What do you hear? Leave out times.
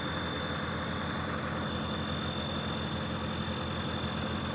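Engine of a tandem steel-drum road roller running steadily at close range, with a constant high whine over its low drone.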